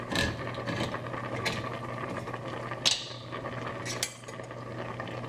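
Handheld manual can opener on a steel can: a few separate metal clicks and knocks as it finishes and comes off the can, the sharpest about three seconds in, over a steady low hum.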